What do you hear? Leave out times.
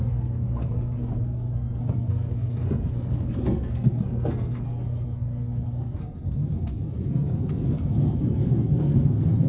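Running noise inside a JR Kyushu 787-series electric train car.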